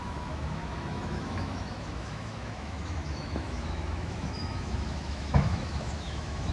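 Outdoor garden ambience: a steady low rumble with a few faint, short bird chirps, and a single knock about five and a half seconds in.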